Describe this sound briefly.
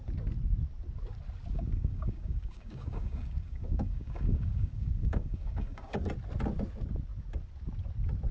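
Wind rumbling on the microphone in a small open boat, with scattered short knocks and splashes while a hooked mulloway is worked to the boat's side on a bent rod.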